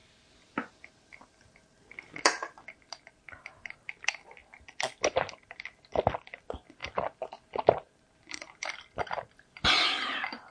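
Close-miked gulping of cola from a glass: a run of swallows with small wet clicks. Near the end comes a short, loud, breathy rush.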